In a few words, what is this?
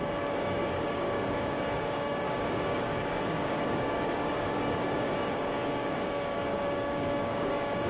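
model aircraft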